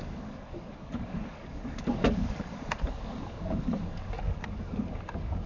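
Wind buffeting the microphone and choppy water against a fishing boat's hull, a steady low rumble, with a few sharp knocks near the middle.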